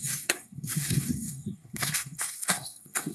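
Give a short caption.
Hands working manure into the soil of a black plastic polybag, with irregular crunching, scraping and crinkling of soil and plastic.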